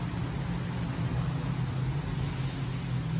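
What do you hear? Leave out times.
City road traffic: motor vehicle engines running steadily over a constant noise of traffic.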